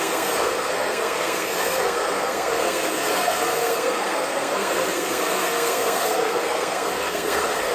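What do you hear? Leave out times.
Hand-held hair dryer running at a steady pitch, blowing hot air onto hair being dried straight over a round brush.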